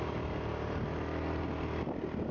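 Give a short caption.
Small motor scooter engine running while riding.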